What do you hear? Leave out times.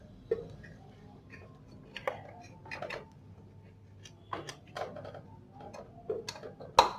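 Irregular small clicks, taps and rustles of plastic wiring connectors and wires being handled and unplugged inside a motorcycle headlight housing.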